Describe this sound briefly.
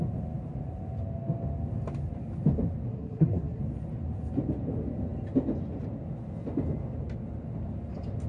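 Tokaido Shinkansen train heard from inside the passenger car while running.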